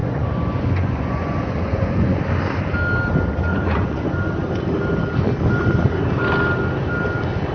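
A vehicle's reversing alarm beeping in a single high tone at an even rate, about one and a half beeps a second, plainest from about two and a half seconds in, over a steady low rumble.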